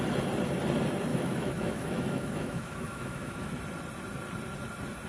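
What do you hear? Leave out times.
Homemade propane tube forge burner running at about 5 PSI: a steady rushing of gas and flame.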